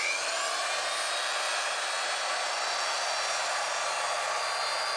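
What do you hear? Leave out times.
Tool post grinder's electric motor and belt-driven spindle switched on, spinning up quickly and running at speed with a steady high whine.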